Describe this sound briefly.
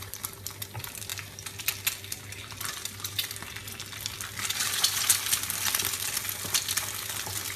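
Eggs frying in hot oil in a nonstick pan.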